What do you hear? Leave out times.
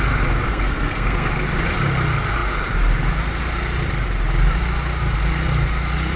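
Motorcycle engine running on the move, its revs rising and falling over steady road noise and surrounding traffic.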